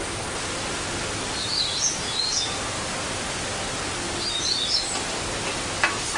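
Steady background hiss with two brief spells of high bird twittering, about two seconds in and again about five seconds in. Near the end come a few small sharp clicks and taps as tiny model parts are handled and pressed on the wooden desk.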